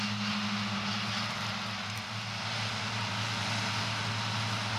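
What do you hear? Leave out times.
Diesel engines of New Holland tractors running steadily under load while driving grass mowers that are cutting, a constant low engine hum under a broad whirr.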